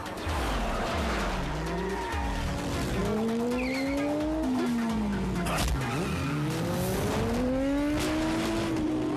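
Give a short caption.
Several motorcycle engines revving hard and passing at speed, their pitch climbing again and again as they shift up through the gears.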